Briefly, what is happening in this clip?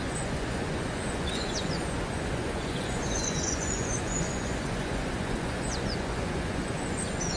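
River water flowing past a stony bank, a steady soft rush, with small birds chirping on and off throughout.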